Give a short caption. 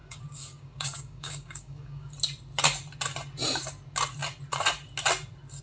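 An eating utensil scraping and clicking against an aluminium foil takeaway food tray.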